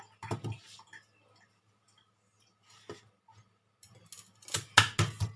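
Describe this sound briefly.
Cleaver chopping into a hard raw kudzu root on a cutting board: clusters of sharp knocks as the blade strikes through to the board.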